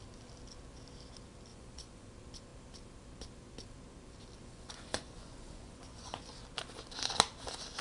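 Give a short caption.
Paper being handled, crinkled and torn at a craft table.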